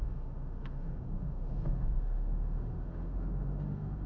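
In-cabin sound of a Renault Clio IV's 1.5 dCi four-cylinder turbodiesel pulling the car along at low town speed: a steady low engine drone with road rumble, and a single click about a second in.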